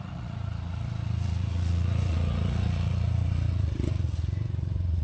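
A motorbike engine running close by, getting louder about half a second in and dropping away near the end.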